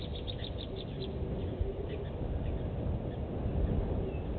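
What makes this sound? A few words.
bird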